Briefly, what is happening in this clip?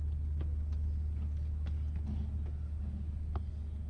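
A steady low rumble, with light knocks of footsteps scattered through it as someone climbs wooden stairs.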